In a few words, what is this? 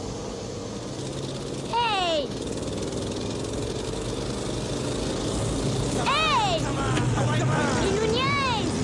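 car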